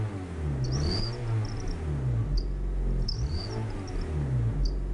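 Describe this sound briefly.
Car exhaust fitted with clip-on turbo sound whistles on its twin tailpipes, on a 1500 cc engine.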